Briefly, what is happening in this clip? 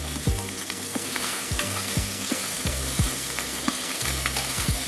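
Bacon and broccoli sizzling in a frying pan, stirred.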